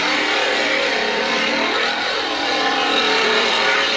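Chainsaw engine revving up and down, played back through a television's speaker; its pitch swells and falls about two seconds in.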